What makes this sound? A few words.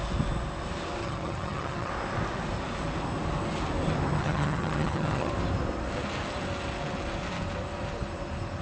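drone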